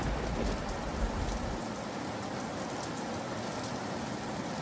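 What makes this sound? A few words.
thunderstorm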